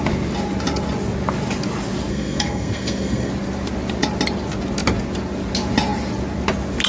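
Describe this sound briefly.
Scattered faint clicks and light rustling over a low steady hum.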